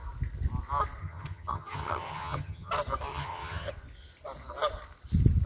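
Geese honking, several calls in a row, over a low rumble of wind or surf that swells sharply near the end.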